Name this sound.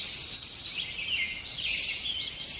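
insects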